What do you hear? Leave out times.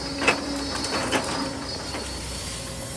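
Excavator engine running steadily with a whining hum, broken now and then by sharp metallic clanks, about eight in all.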